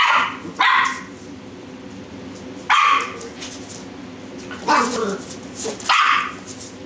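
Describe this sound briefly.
Cairn terrier puppy barking at a beetle on the floor.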